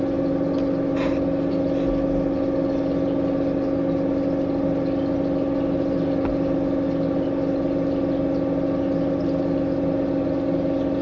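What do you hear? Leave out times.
A steady machine hum, holding one unchanging pitch.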